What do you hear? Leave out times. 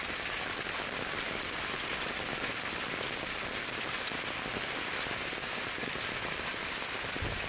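Steady rain falling, an even hiss with scattered sharp ticks of single drops landing close by.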